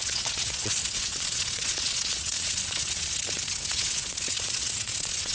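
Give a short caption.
Burger patty frying in an oiled grill pan on a gas camping stove: a steady hissing sizzle scattered with small crackles and pops.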